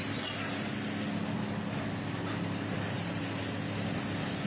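Steady low mechanical hum of a running motor, with a couple of faint clicks as a motorcycle front fork tube is worked in its aluminium slider.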